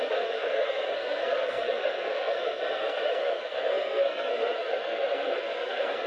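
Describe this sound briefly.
Steady static hiss from a Midland weather radio's speaker, tuned to NOAA Weather Radio at 162.425 MHz.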